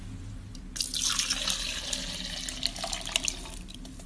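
Water running for about two and a half seconds, starting about a second in, with a few light clicks near the end.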